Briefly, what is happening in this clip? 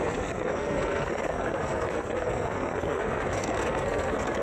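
Steady wind rushing over the microphone of a phone carried on a moving motorcycle.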